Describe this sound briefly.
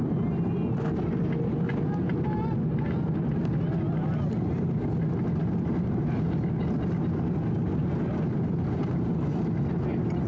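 Loud, steady low rumble inside the cabin of an Airbus A330-200 as it lands and rolls down the runway: engine and airflow noise heard through the fuselage.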